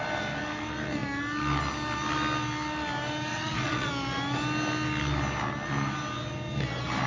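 Nitro-powered Synergy N5C RC helicopter flying 3D aerobatics: its glow engine and rotor blades hold a loud whine whose pitch rises and falls again and again with the manoeuvres.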